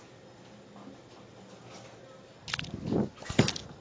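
Bowler's approach and release of a Roto Grip Exotic Gem bowling ball. A few sharp clicks come about two and a half seconds in, then a loud thud near the end as the ball lands on the lane, over the steady hum of the bowling alley.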